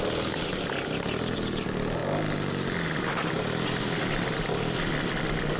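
Engine and propeller of a radio-controlled Fairchild PT-26 scale model running at low throttle while taxiing. A brief throttle rise comes about one and a half seconds in.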